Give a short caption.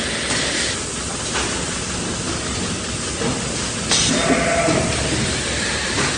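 Steady hiss of a milking machine running in a small-ruminant milking parlour.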